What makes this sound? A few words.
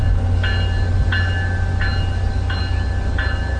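locomotive bell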